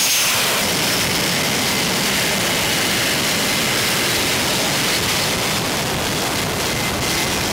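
F/A-18 jet engines running at close range: a loud, steady rush of jet noise with a high turbine whine over it.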